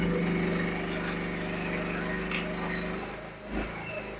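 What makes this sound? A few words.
excavator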